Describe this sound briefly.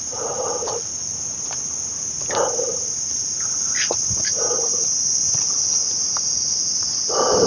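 A steady high-pitched insect chorus.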